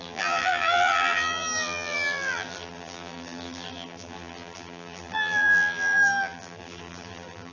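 A rooster crowing: one long crow about half a second in that falls in pitch as it trails off, followed by a shorter call about five seconds in.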